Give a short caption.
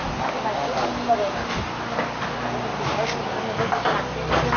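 A table tennis rally.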